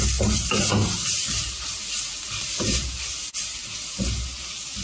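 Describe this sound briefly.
Onions sizzling in oil in a stainless steel pan while a wooden spatula stirs and scrapes them, with irregular knocks of the spatula against the pan.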